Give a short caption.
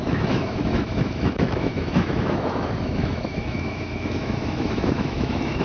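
Motorcycle riding at steady speed on an open road: engine and road noise under a dense, continuous rumble of strong wind buffeting the microphone.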